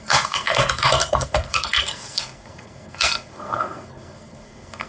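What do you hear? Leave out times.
Typing on a computer keyboard.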